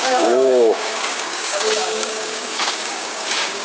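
A voice calls out loudly for about a second at the start. After that a hand-held firework hisses and crackles steadily as it sprays sparks.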